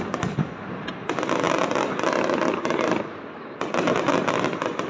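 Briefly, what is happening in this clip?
Aerial fireworks display: shells bursting in dense barrages of bangs and crackle, broken by short pauses.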